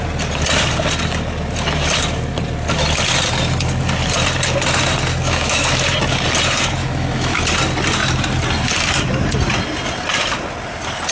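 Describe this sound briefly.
A tractor engine runs steadily while the steel discs of a Kadıoğlu EKO sensor-arm vineyard hoe's three-disc attachment cut through stony soil.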